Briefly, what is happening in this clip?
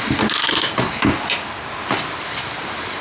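Ratchet wrench clicking on the crankshaft of an Onan B43G engine as it is turned over by hand.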